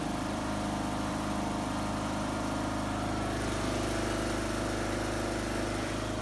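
Briggs & Stratton Intek engine of a zero-turn riding mower, running steadily just after starting. Its carburetor has a freshly replaced inlet seat and float needle.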